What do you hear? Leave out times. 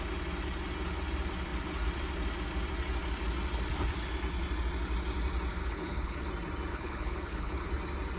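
Steady low rumble with a hiss, like machinery or an engine running in the background, with no change throughout.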